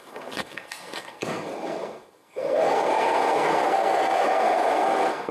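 A few clicks and knocks of handling, then a plumber's gas blowtorch lit and burning with a steady, loud roar for about three seconds before it cuts off suddenly.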